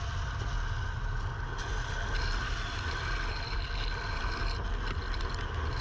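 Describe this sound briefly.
Wind rushing over a helmet-mounted camera at downhill-skateboarding speed, mixed with the steady roar of longboard wheels rolling on asphalt. Two sharp clicks.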